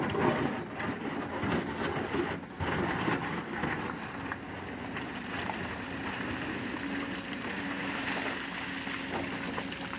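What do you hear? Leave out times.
Kobelco 220 excavator's diesel engine running steadily under working load, with a constant hum.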